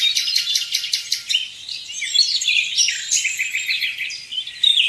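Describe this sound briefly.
Songbirds chirping, whistling and trilling in quick succession, with bursts of fast trills.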